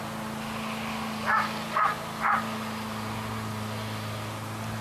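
Three short animal calls in quick succession, about half a second apart, over a steady low hum.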